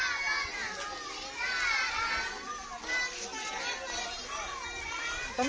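Many overlapping voices of a walking group, children's voices among them, chattering and calling out, with no single voice standing out.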